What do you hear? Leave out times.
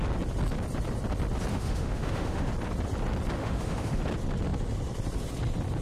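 Loud, steady rush of wind on the microphone over the running noise of an express train travelling at speed, heard from its open doorway.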